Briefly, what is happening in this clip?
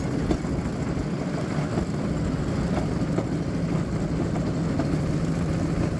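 Small engine of a motorised railcart (speeder) running steadily while the cart rolls along the rails, with the steady noise of its wheels on the track.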